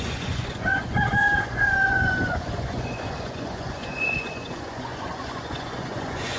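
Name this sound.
rooster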